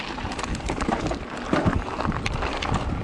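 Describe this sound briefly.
Wind buffeting a GoPro's microphone on a mountain bike descending dirt singletrack, mixed with the rumble of the tyres over the dirt and short clacks and rattles of the bike over bumps.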